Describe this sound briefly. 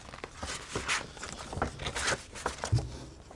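Paper documents and plastic wrapping being handled and leafed through in a packed cardboard box: irregular rustling and crinkling with a few sharp clicks and taps.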